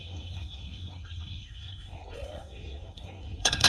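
Chickens calling in the background: a steady stream of short, high, falling cheeps, with a few lower clucking calls about two seconds in. A sudden short loud noise comes just before the end.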